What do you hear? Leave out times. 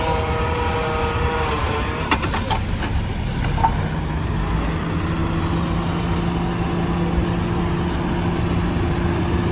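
Suzuki Jimny's 1.5-litre four-cylinder petrol engine running as the car drives over an off-road obstacle.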